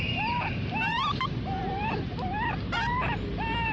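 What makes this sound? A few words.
monkey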